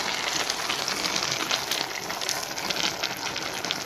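Pot of basmati pilau rice sizzling with a steady fine crackle on the heat as saffron milk is poured over it.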